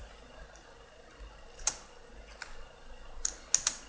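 A few faint, sharp computer keyboard keystrokes, spaced irregularly through the second half, as a couple of keys are typed.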